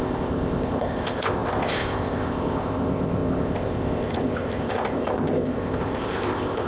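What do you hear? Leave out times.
Flatbed tow truck's engine idling steadily.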